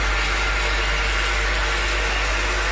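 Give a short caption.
An automatic mothball packing machine with a vibratory feeder running steadily. It makes a continuous loud mechanical noise over a steady low hum.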